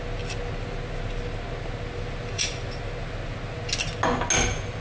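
Scattered light clicks and clinks of an aluminum dental stock tray being handled and bent by hand over a stone cast: a few single clicks, then a quick run of clinks about four seconds in, the loudest with a short metallic ring.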